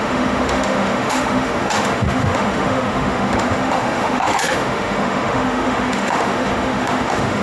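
Hard plastic parts of a manual vegetable dicer set clicking and knocking as they are handled and fitted into the clear plastic container, about half a dozen knocks with the loudest cluster about four and a half seconds in. A steady hum runs underneath.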